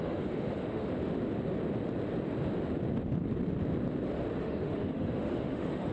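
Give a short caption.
Loud, steady wind rumble as the airflow of a paraglider flight buffets a small camera's microphone.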